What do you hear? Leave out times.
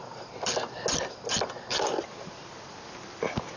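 Ratchet wrench clicking in short runs with pauses, mixed with small knocks and rattles, as the bolts holding the riding mower's engine cover are loosened.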